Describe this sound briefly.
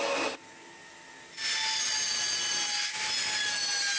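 High-speed electric power tool grinding or sanding wood: a steady hiss with a whining motor tone that shifts in pitch as it works.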